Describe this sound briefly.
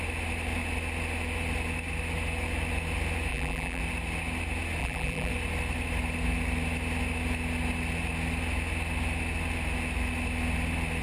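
Van's RV-7 light aircraft in cruise flight: its piston engine and propeller drone steadily, heard from outside under the wing with a constant rush of air. The drone's pitch shifts slightly a couple of times.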